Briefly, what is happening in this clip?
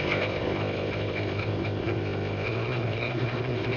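Joyner dune buggy engine, with a Weber 45 DCOE carburettor and a big-tube header, running hard under load across sand.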